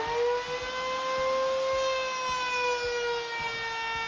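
Handheld router mounted under the table-saw router plate, just switched on: its pitch sweeps up within a split second, then holds a steady high whine at full speed.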